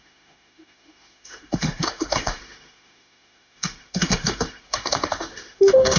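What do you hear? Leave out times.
Typing on a computer keyboard in several bursts of quick keystrokes, a chat message being written.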